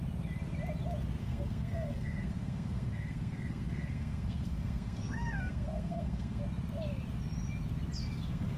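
Birds calling: scattered short chirps, a whistled note that rises and falls about five seconds in, and a few thin high peeps near the end, over a steady low rumble.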